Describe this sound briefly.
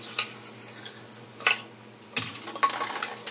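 White vinegar poured from a plastic jug into a glass jar.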